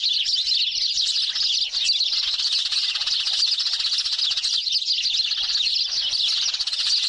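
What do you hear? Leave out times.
A flock of Eurasian tree sparrows chirping continuously, many high chirps overlapping into a dense chatter.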